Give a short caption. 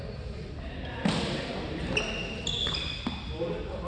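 Doubles badminton play: sharp racket strikes on the shuttlecock and short high squeaks of court shoes on the floor, echoing in a large hall, with voices in the background.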